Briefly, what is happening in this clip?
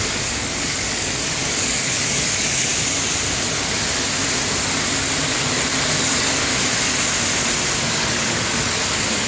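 Heavy rain hissing steadily on wet pavement.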